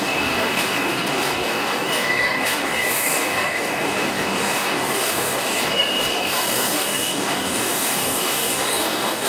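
Bombardier R142 subway train running into an elevated station alongside the platform: a steady rumble of steel wheels on rail, with thin, high wheel squeals that come and go.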